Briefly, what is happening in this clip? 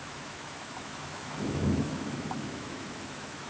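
Heavy rain pouring steadily in a summer thunderstorm.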